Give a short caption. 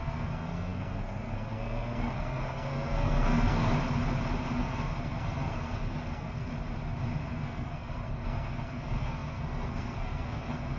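Motorcycle engine accelerating.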